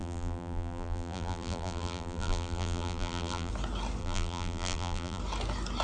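Wire whisk stirring milk powder into milk and ghee in a bowl, with frequent light clinks and scrapes of the wires against the bowl, over a steady low hum.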